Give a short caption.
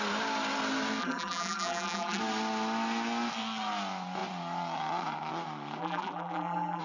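Racing Alfa Romeo hatchback's 1600 cc engine revving hard, its pitch climbing and falling again and again as it accelerates and lifts between slalom cones, with several short sharp drops in the revs.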